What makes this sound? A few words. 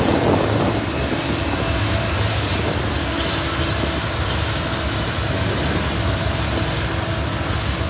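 freight train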